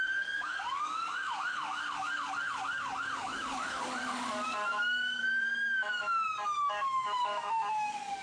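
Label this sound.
siren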